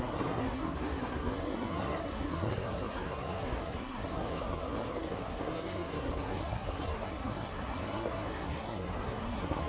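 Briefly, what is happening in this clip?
Steady low rumble of road traffic on the bridge overhead.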